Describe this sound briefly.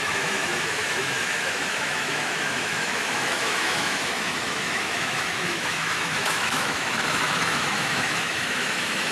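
Battery-powered Plarail plastic toy trains, among them a toy monorail, running on plastic track: a steady whir of small motors and rattle of plastic wheels.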